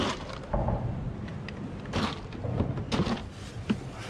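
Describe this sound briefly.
Cans and plastic water bottles knocking and rattling as they are shifted around inside a plastic cooler: a string of irregular clunks and clicks.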